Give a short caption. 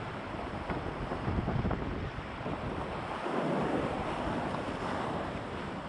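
Rushing whitewater of a river rapid heard from a kayak, mixed with gusty wind buffeting the microphone.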